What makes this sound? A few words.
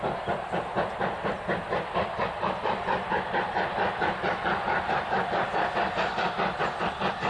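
steam locomotive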